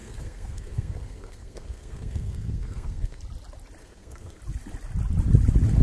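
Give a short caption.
Small lake waves lapping and splashing over the stones of a rocky shore.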